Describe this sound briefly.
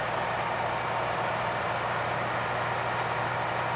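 Volvo B9TL double-decker bus heard from the upper deck, its diesel engine pulling hard under acceleration.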